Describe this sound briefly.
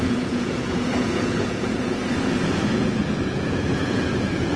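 Intermodal freight train wagons loaded with truck semi-trailers rolling past close by: a steady, loud rumble of steel wheels on rail, with high ringing tones from the wheels at times.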